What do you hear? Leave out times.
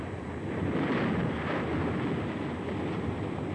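Volcanic eruption: a steady, noisy rumble from a crater blasting out ash and gas.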